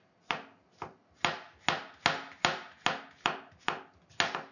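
Kitchen knife slicing a mushroom on a wooden cutting board: about a dozen sharp knocks of the blade on the board, roughly two and a half a second.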